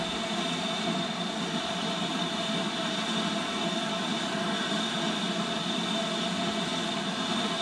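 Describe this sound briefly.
A rake of steam-hauled passenger coaches rolls slowly past.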